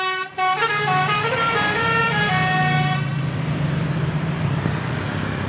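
Basuri telolet multi-tone bus horn playing a tune of stepped notes for about three seconds, with a brief break just after it starts. Under it and after it comes the low hum of the coach's engine as it drives past.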